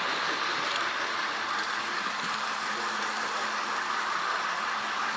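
Steady whirring running noise of an H0-scale model locomotive travelling along the track, heard from on board the train.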